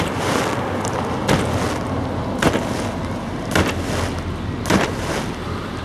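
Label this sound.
water drip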